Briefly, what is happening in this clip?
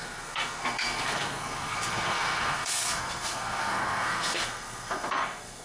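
Sharp clunks and knocks from a pneumatic arch-forming press as wooden strips are pressed against its metal form and clamped, about five in all.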